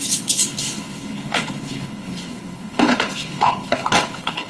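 Light clicks and clatters of plastic toy-kitchen pieces being handled: a few scattered taps, coming thicker from about two and a half seconds in.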